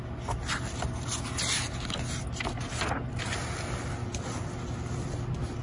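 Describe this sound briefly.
Pages of a book being turned and handled.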